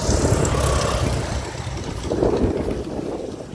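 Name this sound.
light aircraft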